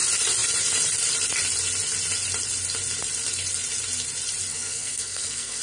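Chopped onions dropped into hot mustard oil in a pressure cooker, setting off a loud, steady sizzle that starts suddenly just after the onions hit the oil and eases off a little as they begin to fry.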